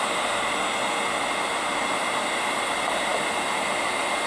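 Steady airflow hiss of a hot air plastic welding machine's blower running, with a faint click or two about three seconds in.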